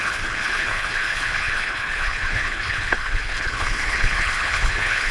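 Whitewater rushing and splashing around a kayak running a rapid, heard close up from the boat, growing louder as it goes, with a low rumble underneath and one brief tap a little past halfway.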